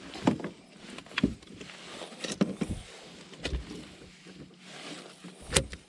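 Knocks and rubbing on a plastic kayak as the angler shifts about in the seat, a knock roughly once a second.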